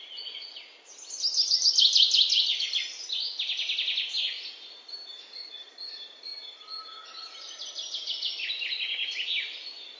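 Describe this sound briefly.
Birds singing.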